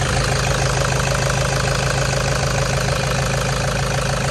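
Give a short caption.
2011 Toyota Hilux's 3.0 L four-cylinder turbo-diesel (1KD-FTV D-4D) running.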